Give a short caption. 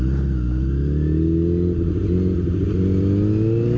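Honda CBR1000RR's inline-four engine through its Hyperflo exhaust, accelerating.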